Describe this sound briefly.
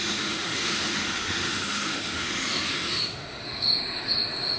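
Cricket chirping from a phone's speaker.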